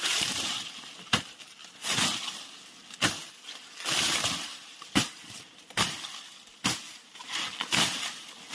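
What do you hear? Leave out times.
Machete chopping through tall, dry grass stems.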